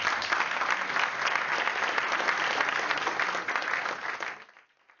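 Audience applauding, dying away suddenly about four and a half seconds in.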